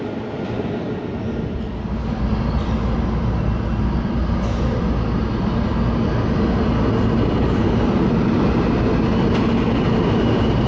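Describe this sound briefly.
Alstom R160A-1 subway train pulling into an underground station.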